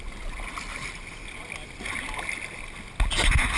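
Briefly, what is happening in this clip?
Kayak being paddled on calm water.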